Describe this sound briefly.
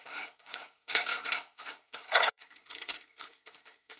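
Cabinet panels and a shelf being handled and fitted together during assembly: scattered clicks and rattles in short separate bursts.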